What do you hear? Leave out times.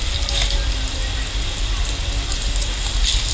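Water pouring and spattering onto a wet concrete floor, a steady hissing patter.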